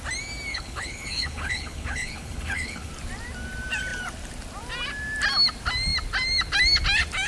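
Gulls calling: a series of short arched cries, spaced out at first, then a quicker run of calls near the end, over a low steady rumble.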